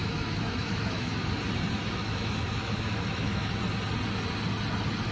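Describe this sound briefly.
Main battle tank's engine running loud and steady as the tank drives slowly past close by, with a deep constant hum.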